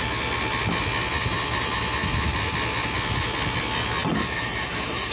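A steady low mechanical hum runs throughout, with a few knocks from handling gear; the loudest is a sharp knock about four seconds in.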